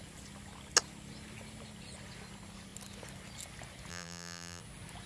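A steady low engine-like hum, with one sharp click about a second in.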